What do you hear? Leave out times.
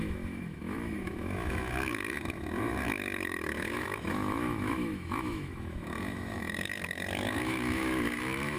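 Dirt bike engine racing around a motocross track, revving up and down again and again as the rider accelerates, shifts and slows for turns, with wind rushing over the onboard microphone.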